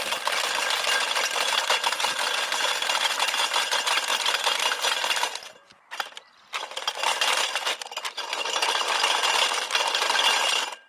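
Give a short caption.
Small electric gearmotors of a homemade six-legged robot running, a fast rattling clatter with a faint whine as the spoked wheel-legs turn.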